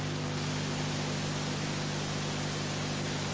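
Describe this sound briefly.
Steady hiss with a constant low electrical hum and nothing else: the empty soundtrack of an old silent film transferred to video.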